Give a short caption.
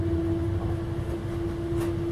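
Amtrak Illinois Zephyr passenger train rolling along the track, a steady low rumble.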